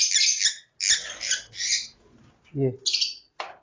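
Young lovebird chick squawking while held in the hand: a rapid run of short, high-pitched, scratchy calls in the first two seconds, and a few more near the end.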